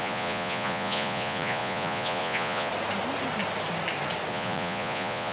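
Steady rain falling, with scattered sharper drop patters. A faint, low, wavering voice murmurs underneath: subliminal affirmations mixed in below a rain track.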